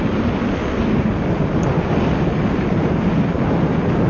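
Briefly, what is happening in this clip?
Wind buffeting the microphone of a camera on a moving bicycle: a loud, steady rushing rumble.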